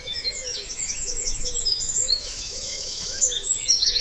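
Birds chirping faintly outdoors, in series of short, quick chirps.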